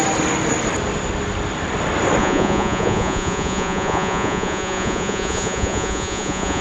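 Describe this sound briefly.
Twin-engine jet airliners landing one after another.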